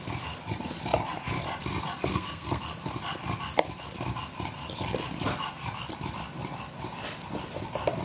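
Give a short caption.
English bulldog chewing a rubber football chew toy: a run of irregular clicks and crunches from its teeth working the rubber, with the dog's own grunting noises mixed in and a few louder bursts early on.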